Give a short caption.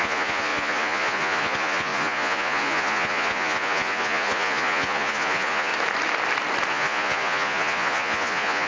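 A concert audience applauding steadily.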